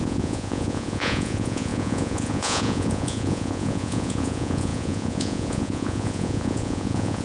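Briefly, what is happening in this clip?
Split firewood logs burning in an open fireplace.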